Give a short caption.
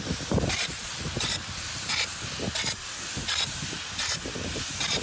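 Spray gun hissing steadily as it sprays closed-cell polyurethane foam onto corrugated roof sheets.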